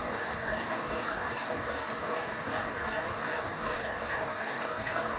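Quarter-scale replica 16 hp single-cylinder Fowler ploughing engine running on compressed air, turning its winding drum to haul in wire rope. It makes a steady, rapid, even beat with mechanical rattle.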